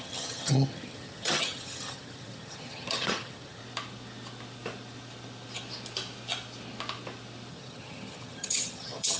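Small clicks and taps from a circuit board being handled while a soldering iron desolders a capacitor, the two sharpest clicks near the end, over a faint steady low hum.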